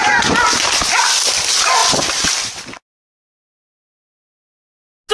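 Brush crashing and a body-worn camera jolting as its wearer runs through dense undergrowth, with a police dog barking in bursts. The sound cuts off abruptly a little over halfway through, leaving dead silence.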